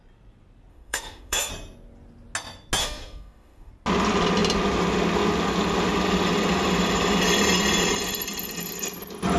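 Four sharp hammer blows on a centre punch, marking a steel tube held in a vise; the last strike is the loudest and rings briefly. Then a bench drill press starts and its twist bit cuts steadily into the steel tube.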